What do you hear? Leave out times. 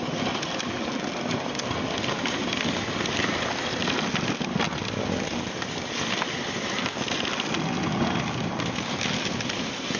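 Dog sled gliding over a packed-snow trail: a steady hiss and crunch of the runners on the snow, with many small crackles.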